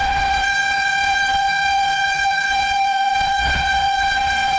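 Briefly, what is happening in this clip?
Federal Signal 2001-130 electromechanical outdoor warning siren sounding one steady, very loud tone at full pitch, the tornado warning signal.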